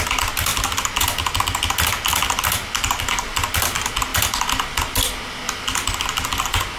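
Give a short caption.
Typing on a computer keyboard.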